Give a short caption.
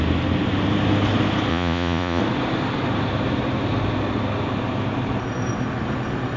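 Truck-mounted container washing machinery running steadily.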